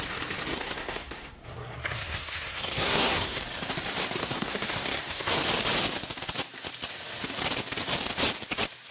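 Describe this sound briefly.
Glory coin counter counting a hopper of quarters: a fast, continuous rattle of coins feeding through the machine and dropping down its chute into a bucket.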